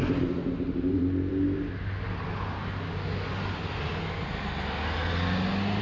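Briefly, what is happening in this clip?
Cars passing close by on the road one after another, each swelling and fading away.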